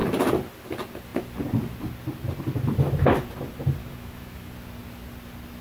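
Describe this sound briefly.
Two kittens scuffling and play-fighting on a carpeted stair.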